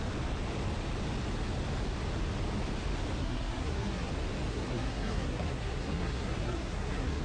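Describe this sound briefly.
Steady, loud rush of fast-flowing water from the river and falls.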